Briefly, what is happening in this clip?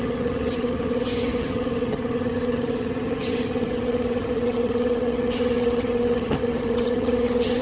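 A machine running with a steady, unchanging hum and whine, with scattered light taps and rustles of stacked corrugated cardboard sheets being handled and knocked into line.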